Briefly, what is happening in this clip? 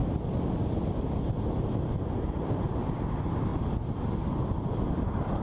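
Steady road and wind noise of a car driving at speed, picked up by a dashcam inside the car.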